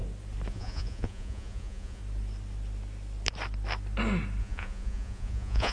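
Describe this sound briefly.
Steady low electrical hum.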